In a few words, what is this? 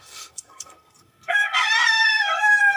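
rooster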